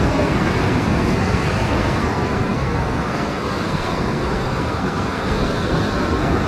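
Ocean waves washing steadily against rocks, with wind noise on the microphone.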